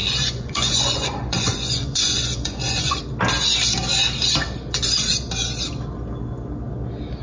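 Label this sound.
spoon stirring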